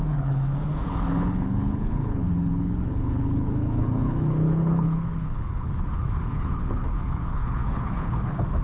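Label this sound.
car engine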